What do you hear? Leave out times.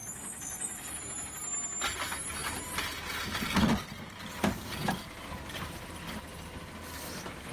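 Automated side-loader garbage truck emptying a curbside cart: engine running as the hydraulic arm lifts and tips the cart.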